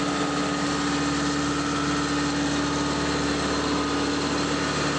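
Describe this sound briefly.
Caterpillar C4.4 four-cylinder diesel engine of a power unit running steadily.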